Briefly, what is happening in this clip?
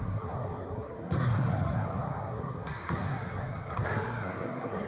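A football being kicked and bouncing on a sports-hall floor during a game of football tennis: several sharp thuds with a hall echo after each.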